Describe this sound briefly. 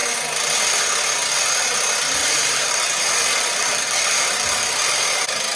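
A hand winch hauling a cannon on its wooden wheeled carriage up a perforated steel trailer ramp, with the wheels rolling on the metal. It makes a steady grinding rasp.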